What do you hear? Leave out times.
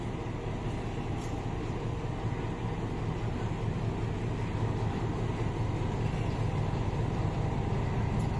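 Indian Railways WDS-6 diesel shunting locomotive engine running with a steady low rumble, heard from a passing train.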